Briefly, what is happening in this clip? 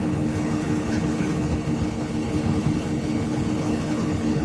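Twin 250 hp Yamaha outboard engines of a wooden speedboat running at steady cruising speed: a continuous drone that holds one pitch throughout, over a hiss of rushing noise.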